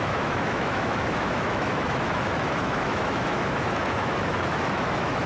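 Steady rushing airflow and engine noise from a small airplane in flight, with no change in pitch or level.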